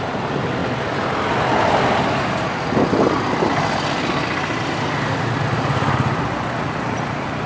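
Street traffic noise from a busy city road, a steady mix of passing engines and tyres. It swells louder about one and a half to two and a half seconds in as a vehicle passes close.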